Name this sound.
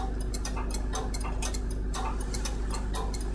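clock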